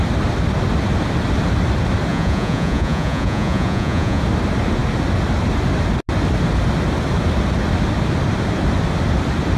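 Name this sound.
noise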